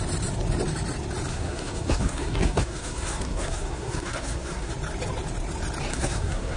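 Pencil scratching on paper in short, repeated shading strokes, with one sharper tap about two seconds in.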